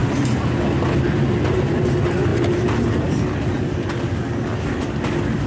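Steady low hum inside a cruise ship, with regular footsteps of someone walking, a little under two a second.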